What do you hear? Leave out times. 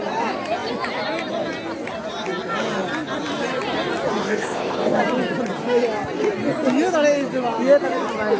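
Crowd chatter: many voices talking over one another at once, none standing out as a single speaker.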